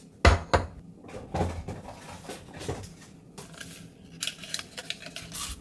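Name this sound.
espresso machine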